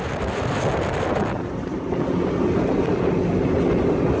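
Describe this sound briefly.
Yamaha 250 hp V6 outboard on a pontoon boat running at speed, a steady engine hum under the rush of wind and water.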